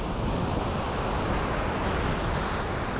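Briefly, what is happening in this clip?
North Sea surf washing over a sandy beach, with wind rumbling on the microphone.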